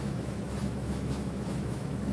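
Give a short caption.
A steady low mechanical hum, like a motor or fan running.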